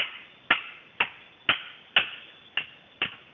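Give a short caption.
A blade chopping at the base of a standing bamboo stem.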